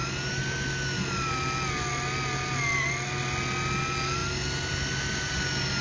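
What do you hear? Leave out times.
Electric deep-drop fishing reel's motor whining steadily as it winds in line, its pitch drifting slowly up and down with the load, over a steady low hum.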